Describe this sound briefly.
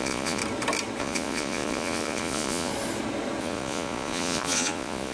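Clicks and rattles of wires and push-on spade terminals being worked off a 12-volt battery's posts by hand, over a steady hiss.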